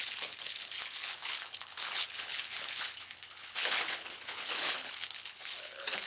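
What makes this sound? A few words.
plastic packaging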